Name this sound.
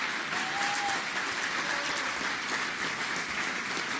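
audience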